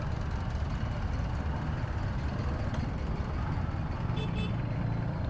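Yamaha Serow XT250's air-cooled single-cylinder engine idling in stopped traffic, mixed with the steady rumble of surrounding vehicles. A brief high-pitched chirp about four seconds in.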